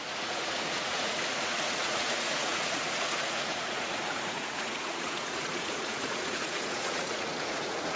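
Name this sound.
creek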